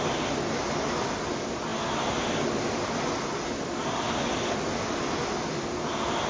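Concept2 rowing machine's air-resistance flywheel whooshing in a surging rhythm, swelling with each drive stroke about every two seconds, at 29 strokes a minute.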